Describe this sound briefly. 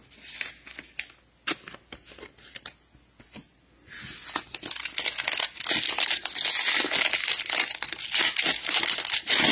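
Trading-card pack's shiny foil wrapper being torn open and crinkled.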